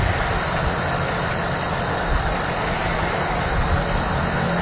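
Steady high-pitched insect chorus over a low rumble.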